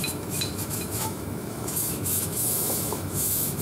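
Small gun-cleaning bristle brush scrubbing the oil-coated steel barrel of a Mossberg 590 Shockwave shotgun to lift light surface rust: a run of faint quick brushing strokes, the last few longer.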